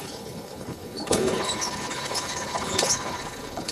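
A steel cup clanks against a metal water container about a second in and rings briefly, then a sharp click of metal follows near three seconds.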